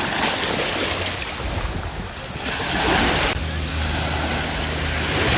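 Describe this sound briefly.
Small waves washing onto a sandy shore in slow swells, with wind buffeting the microphone and a steady low rumble underneath.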